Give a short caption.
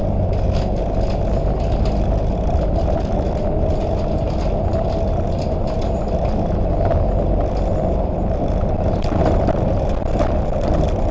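Volvo 8900LE city bus on the move: steady engine and road noise with a constant drone, broken by scattered short rattles and knocks.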